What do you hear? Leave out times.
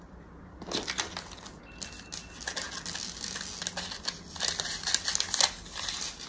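Clear plastic packing bag crinkling and rustling while a necklace and card are handled and packed into it.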